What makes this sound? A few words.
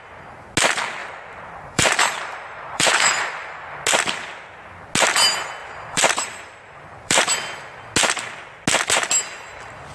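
rifle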